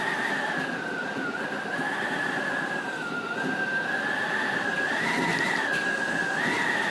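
JR 811 series electric train heard from inside the driver's cab while running: a steady rumble of running noise with a high, held whine that wavers slightly in pitch.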